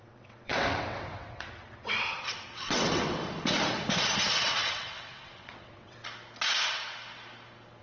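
Loaded barbell with rubber bumper plates coming down onto a wooden lifting platform: several heavy thuds with metallic clanking and rattling from the plates and collars. The loudest hits come about a second and a half and two and a half seconds in, with a rattle after them, and there is one more hit near the end.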